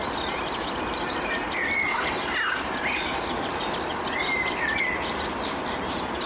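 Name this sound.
birds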